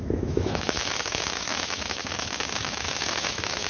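Several ground fountain fireworks catch about half a second in and spray sparks with a steady hiss and dense crackling.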